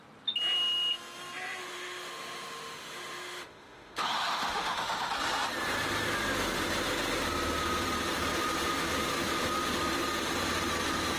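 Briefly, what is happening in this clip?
MerCruiser 4.3-litre MPI V6 sterndrive engine started and run.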